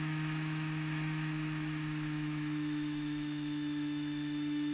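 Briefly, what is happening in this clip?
EasyStar 2 RC plane's electric motor and pusher propeller running steadily in flight, heard from the onboard camera with wind hiss.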